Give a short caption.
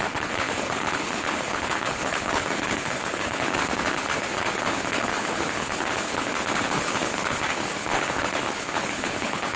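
Bright Star Wizards Wands hand-held fountain firework burning steadily: a dense hiss of spraying sparks with fine crackling throughout.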